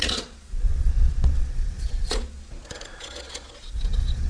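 Small clicks and rustling from hands handling thin wires on a micro quadcopter frame, with low bumps against the table.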